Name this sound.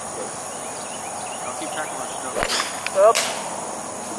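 outdoor ambience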